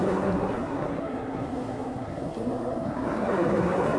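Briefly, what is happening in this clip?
Sea waves breaking on a sandy beach: a continuous wash of surf that swells and ebbs with each breaker.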